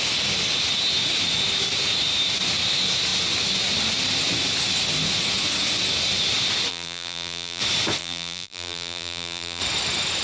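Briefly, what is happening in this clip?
Insects chirping in a steady, high continuous chorus.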